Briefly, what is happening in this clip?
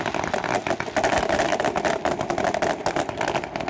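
Fireworks display: aerial shells bursting with sharp bangs, several in quick succession, over a continuous hiss and crackle of burning stars.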